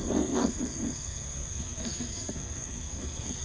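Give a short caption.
Two muffled moaning cries.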